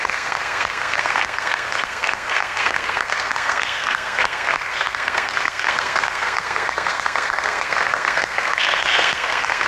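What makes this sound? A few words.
applause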